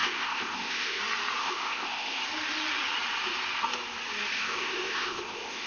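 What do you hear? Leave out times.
Whole prawns sizzling in hot oil in a wok as they are stirred and turned.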